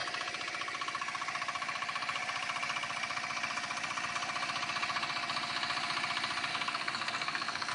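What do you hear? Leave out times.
Single-cylinder air-cooled Z170F diesel engine of a 4 hp portable water pumpset running steadily under load with a rapid clatter, while water gushes from the pump's discharge pipe.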